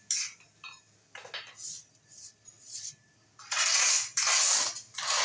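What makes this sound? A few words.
hammer and chisel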